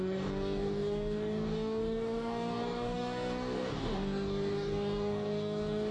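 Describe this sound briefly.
Honda CRX's swapped H22 four-cylinder engine heard from inside the cabin on a drag-strip pass.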